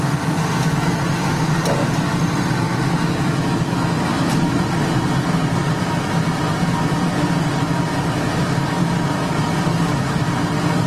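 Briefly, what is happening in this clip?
Inside a double-deck electric suburban train standing at a station: a steady hum.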